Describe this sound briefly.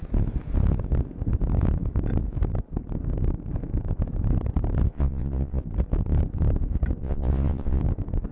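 Wind buffeting the microphone of a camera riding on a moving bicycle: a loud, gusty low rumble that rises and falls constantly.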